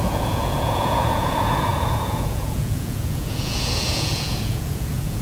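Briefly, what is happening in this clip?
A woman breathing slowly and audibly while holding a yoga pose.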